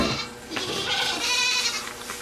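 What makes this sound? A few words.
goat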